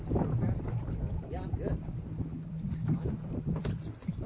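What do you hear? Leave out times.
Wind buffeting the microphone aboard a small boat, a steady low rumble, with brief muffled voices now and then.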